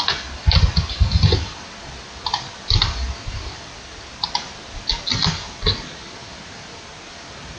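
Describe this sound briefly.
Computer mouse clicks at irregular intervals, many in quick double-click pairs, with a few keystrokes and some dull low bumps from handling on the desk.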